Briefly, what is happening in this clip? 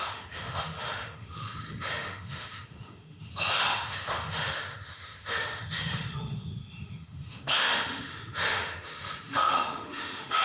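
A man breathing hard and gasping, out of breath from push-ups.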